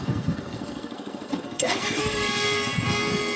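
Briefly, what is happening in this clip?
Small engine of a tracked crawler carrier idling roughly.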